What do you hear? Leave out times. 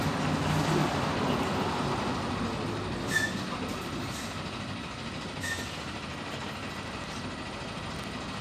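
PAZ 320414 bus heard from inside the cabin while under way: the engine runs steadily under road and body noise.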